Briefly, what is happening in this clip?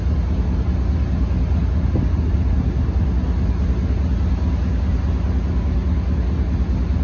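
Steady low drone of a passenger ferry's engines, heard aboard on the passenger deck.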